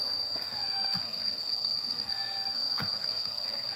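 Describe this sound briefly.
Steady, high-pitched drone of insects, slightly wavering.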